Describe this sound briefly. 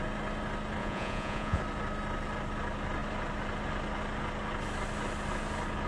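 Heavy truck's engine running steadily at low speed as the tractor unit pulls a long oversize trailer, with a few short sharp clicks or knocks.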